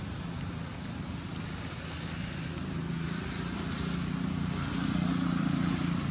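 Low, steady hum of a distant motor engine, slowly growing louder.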